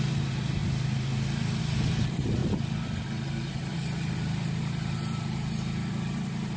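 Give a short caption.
Walk-behind commercial lawn mower engine running steadily as it cuts thick grass, its pitch wavering slightly.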